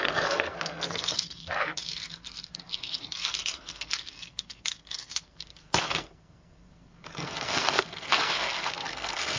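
50p coins jingling and clinking together as a handful is scooped up and poured into a bag, with many sharp clinks. After a brief lull a little past halfway, a clear plastic bag crinkles steadily as it is handled.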